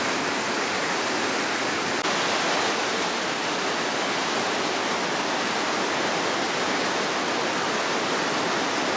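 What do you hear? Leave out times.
Steady rush of the Köprüçay River in strong winter flow, white water churning over rapids.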